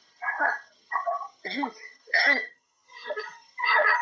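A person's voice in about six short, separate vocal sounds with dead silence between them.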